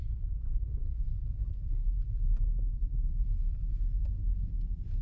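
Steady low rumble of a car driving slowly, heard from inside the cabin, with some wind on the microphone.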